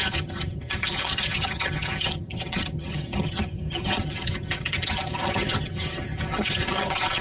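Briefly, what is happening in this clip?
Parchment-paper muffin liners crinkling and tearing as baked chocolate-chip buns are lifted from a metal tray and peeled, with the crisp crust crunching.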